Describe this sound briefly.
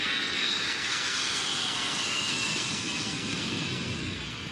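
Jet airliner passing: a steady rush of engine noise with a high whine that slowly falls in pitch.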